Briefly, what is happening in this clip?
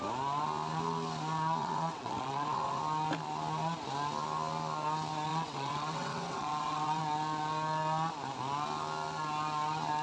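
Homemade engine-driven srekel sawmill ripping a teak log. The engine runs loud and steady.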